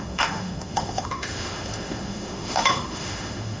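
A few light clinks and knocks of kitchen dishes being moved and set down on a countertop: small measuring cups and a stainless steel mixing bowl. The loudest knocks come as a quick pair near three seconds in.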